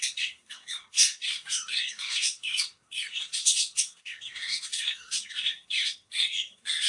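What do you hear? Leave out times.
Small birds chirping and squawking in quick, busy bursts, high-pitched.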